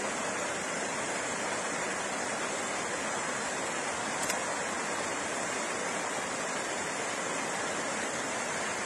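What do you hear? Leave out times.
Flowing water rushing steadily.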